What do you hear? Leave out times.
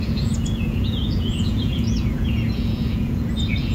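Outdoor ambience with small birds chirping here and there over a steady low rumble and hum.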